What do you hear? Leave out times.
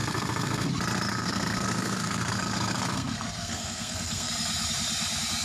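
Pneumatic breaker hammer, fed by a tractor-driven air compressor, hammering rapidly into rock in long bouts over the compressor engine's steady running.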